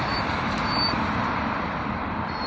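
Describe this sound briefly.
Steady road-traffic noise with a low rumble. Over it a poodle gives a few faint, short, high-pitched whines.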